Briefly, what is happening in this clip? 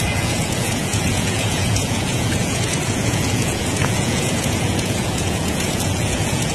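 Steady, even hiss of wintry precipitation falling on snow-covered cars and ground, with no distinct events.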